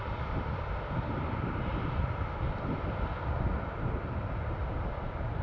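Jet engines of a Lufthansa Airbus A340 airliner running with a steady rushing noise after landing.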